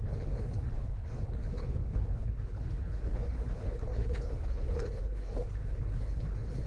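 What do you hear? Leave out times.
Four-wheel-drive vehicle driving on a rough dirt track: a steady low drone of engine and tyres, with frequent small knocks and rattles from the bumpy ground.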